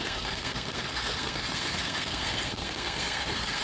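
Ground fountain firework spraying sparks: a steady hiss with dense crackling.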